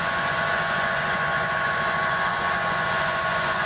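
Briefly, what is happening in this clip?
Mobile rice mill running under load, milling paddy into rice: a steady drone from its diesel engine and the huller, with a steady high whine from the spinning rotor and blower.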